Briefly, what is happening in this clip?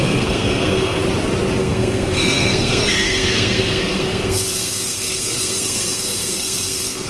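Laser tube-processing machine with a belt polishing unit running.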